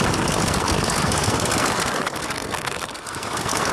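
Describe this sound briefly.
Stearman biplane radial engine and propeller running at low taxi power.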